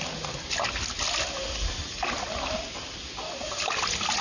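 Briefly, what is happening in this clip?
Water sloshing and splashing around a German Shepherd puppy being bathed, with the puppy giving short whimpers again and again.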